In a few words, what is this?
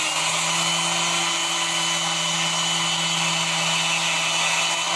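router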